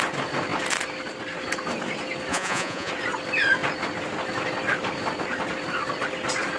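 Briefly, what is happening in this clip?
Stick welding of steel rods: the electric arc's steady crackle and sizzle with a constant hum underneath, the arc breaking off and restriking now and then.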